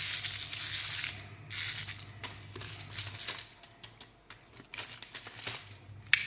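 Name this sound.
toy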